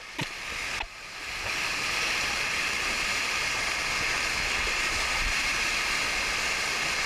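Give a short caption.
Steady rush of a FlowRider surf machine's pumped sheet of water racing over the ride surface, heard close up with spray on the microphone.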